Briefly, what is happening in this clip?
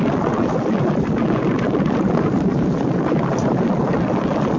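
Loud, steady wind noise buffeting a camera's built-in microphone that has no foam windscreen, covering everything else.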